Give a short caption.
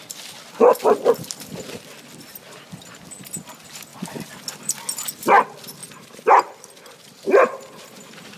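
Dogs barking in rough play, in short barks.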